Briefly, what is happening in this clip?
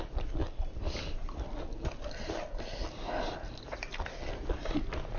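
Close-miked mouth sounds of people chewing and biting curried beef innards and rice eaten by hand: irregular wet smacks and sharp clicks.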